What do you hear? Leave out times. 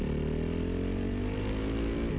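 2005 Suzuki RM-Z 450's single-cylinder four-stroke engine running under way. Its pitch climbs through the revs and drops back several times as the bike accelerates and shifts.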